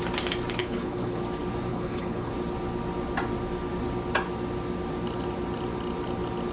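Plastic squeeze bottle of sauce handled and squeezed onto baked chicken wings in a sheet pan: a few small clicks and taps, with a faint squish, over a steady hum.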